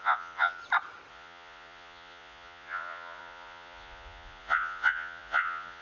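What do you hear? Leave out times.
Turkey yelping.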